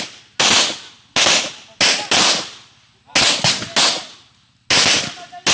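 Handgun shots from more than one shooter on a firing line, about a dozen sharp reports at an uneven pace, each trailing off in a short echo.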